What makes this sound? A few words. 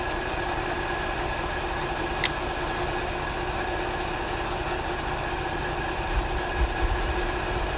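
machine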